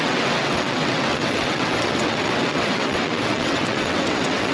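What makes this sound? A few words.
river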